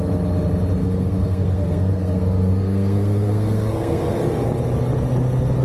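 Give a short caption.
Suzuki GSX-S1000GX's inline-four engine running under way.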